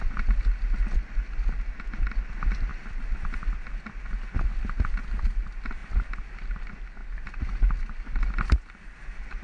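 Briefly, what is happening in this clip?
Wind buffeting an action camera's microphone during a fast mountain-bike descent on a dirt trail, with tyre rumble and the bike rattling over bumps.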